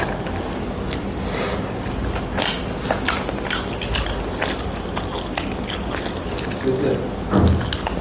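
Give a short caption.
Close-miked eating sounds of a person chewing and biting into whole fried fish eaten by hand, with frequent sharp, irregular mouth clicks and crunches.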